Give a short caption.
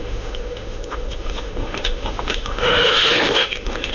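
Close-miked crackling, snapping and tearing of a large brine-marinated prawn's shell being peeled apart by hand.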